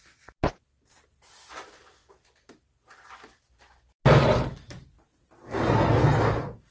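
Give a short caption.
Household handling noises.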